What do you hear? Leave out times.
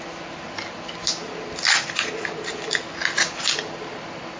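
Thin plastic protective film being peeled and crumpled off an acrylic spinner plate by hand: scattered crisp crackles and clicks.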